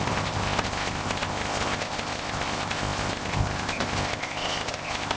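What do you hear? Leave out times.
Steady rain pattering on the taut nylon tarp overhead, a dense patter of small drop ticks.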